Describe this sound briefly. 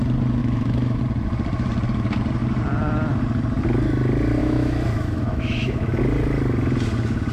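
Yamaha TW200's single-cylinder four-stroke engine running close up as the bike is ridden, revving up and down.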